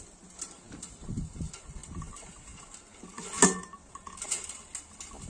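Mesh-drum compost spreader being rolled over a lawn, its metal drum and frame rattling and clicking irregularly as it turns, with one sharp knock about three and a half seconds in.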